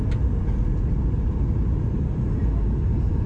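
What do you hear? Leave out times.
Steady cabin rumble of a Boeing 737-900ER descending on approach, heard from a window seat, with the CFM56-7B turbofans running at low power.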